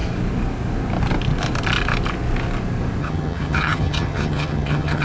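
Computer keyboard keys clicking in small scattered clusters as a search is typed, over a low steady hum.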